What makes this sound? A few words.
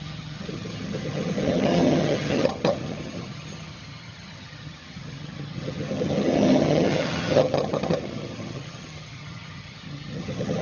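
car exhaust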